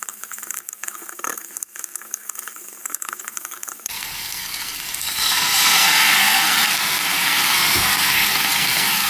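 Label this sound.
frying pan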